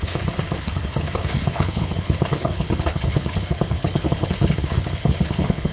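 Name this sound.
food cooking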